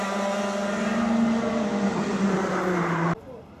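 A racing kart's two-stroke engine running hard, its pitch rising a little and then falling away as the kart passes. It cuts off suddenly shortly before the end.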